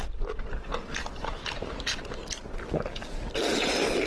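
Close-miked eating sounds: wet clicks and smacks of a person chewing food soaked in chili oil. Near the end, a louder, longer rush of noise comes as she bites into another piece.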